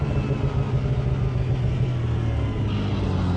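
Arctic Cat snowmobile engine running as the machine crosses the ice. Its note falls steadily as the sled slows down.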